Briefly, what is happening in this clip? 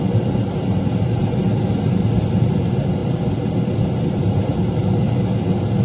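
Steady low hum of a running fan motor, unchanging throughout.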